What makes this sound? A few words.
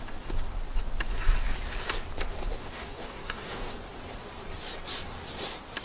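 cord lashing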